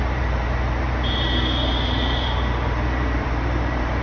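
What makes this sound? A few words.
diesel railcar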